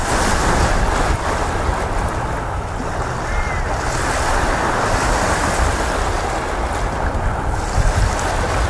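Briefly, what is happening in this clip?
Chicken pieces sizzling in a pot of onions and tomatoes as they are stirred.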